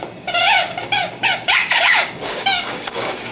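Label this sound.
squeaky toy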